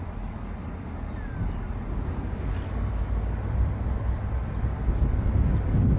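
Distant diesel locomotive approaching, its engine a low rumble growing slowly louder, with wind buffeting the microphone near the end.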